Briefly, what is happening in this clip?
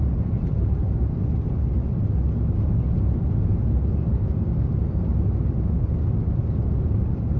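Steady low rumble of airliner cabin noise, engines and rushing airflow, heard inside the cabin of an Airbus over the wing on approach with the flaps extended.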